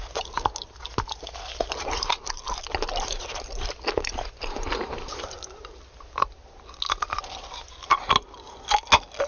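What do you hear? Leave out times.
Close-miked eating of pink sweets.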